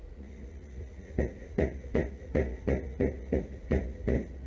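A plastic computer case panel knocking against a wooden tabletop: a run of nine sharp knocks, about three a second, starting about one and a half seconds in.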